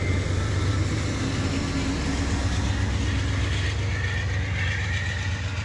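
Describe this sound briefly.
VIA Rail passenger train with an EMD F40PH-2 diesel locomotive passing close by at speed.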